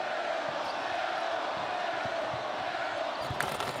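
Steady crowd noise in a basketball arena during live play, with the ball bouncing on the hardwood court and a sharp impact near the end.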